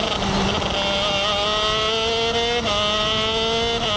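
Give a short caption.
KZ2 kart's 125cc two-stroke engine heard onboard under racing load.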